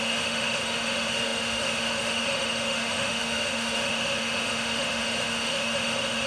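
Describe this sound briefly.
Home-built tool grinder with a 100 mm, 180-grit diamond cup wheel.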